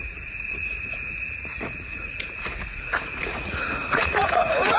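Crickets chirring steadily at a high pitch, with faint footsteps on dry, stubbly ground. A short burst of louder noises comes a little before the end.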